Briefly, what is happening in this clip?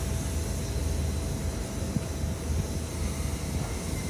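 Steam locomotive blowing off steam.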